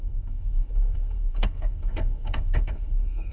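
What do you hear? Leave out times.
Low, steady rumble of a passenger coach rolling slowly out of a station, heard from inside the compartment.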